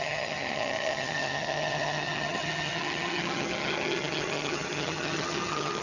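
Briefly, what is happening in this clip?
Odakyu 30000-series EXEα Romancecar electric train rolling slowly along the platform over a wheel rumble, its motors giving a whine that rises in pitch.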